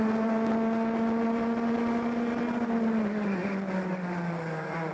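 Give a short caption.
Two-stroke racing kart engine at high revs, recorded on the driver's helmet. The note holds steady.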